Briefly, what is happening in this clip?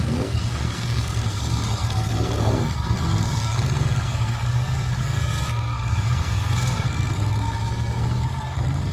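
Several demolition derby cars' engines running and revving hard, their pitch repeatedly rising and falling over a steady low drone.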